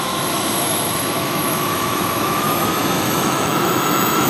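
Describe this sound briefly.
Turbine engines of a scale Blackburn Buccaneer model jet whining steadily as it taxis.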